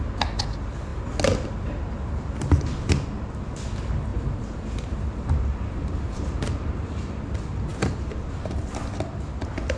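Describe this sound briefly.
Scattered clicks and knocks of a plastic blender jar and its lid being handled and fitted, over a low rumble; the blender motor is not running.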